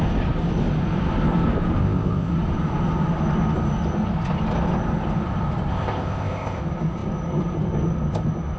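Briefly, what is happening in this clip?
Alpine coaster cart's wheels rumbling and rattling along its steel rail track at speed.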